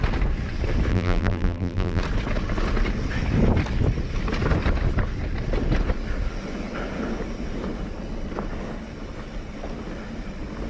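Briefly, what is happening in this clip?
Wind buffeting the microphone of a camera on a mountain bike ridden downhill, with the clatter and knocks of the bike over rough ground.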